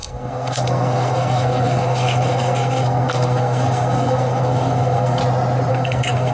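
Light scraping, rubbing and clicks of cleaning out the shim bore at the back of an LS crankshaft, over a steady hum that starts just after the beginning.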